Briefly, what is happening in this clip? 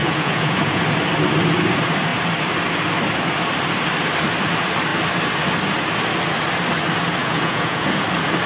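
Heavy rain pouring on a moving car, mixed with the hiss of tyres on a flooded road, heard from inside the cabin as a steady, unbroken wash of noise.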